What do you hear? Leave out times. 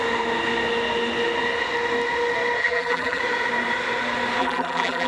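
Running sound of a KCR MLR electric multiple unit motor car: its traction motors give a steady whine of several tones over the rumble of the wheels on the track, holding an even speed.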